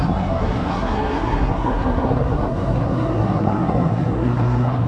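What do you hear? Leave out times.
Honda Navi scooter's small single-cylinder engine running under way in city traffic, its note rising and falling with speed over steady road noise.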